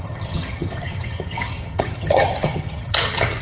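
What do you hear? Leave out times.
Oat milk pouring from a carton into a blender cup, with a few small knocks.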